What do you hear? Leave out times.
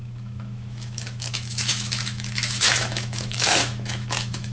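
A baseball card pack wrapper being torn open and crinkled by hand.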